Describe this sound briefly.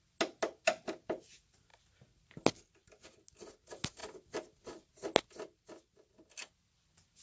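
A hand screwdriver backing out small screws inside the metal chassis of a PIP5048MG inverter charger. Irregular light metallic clicks and scrapes of the tool on screws and sheet metal.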